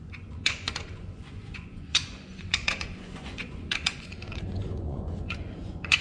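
Ratchet wrench and socket clicking and tapping on metal in irregular short bursts while the bolts of an aluminium water pump are run down, with handling noise in between.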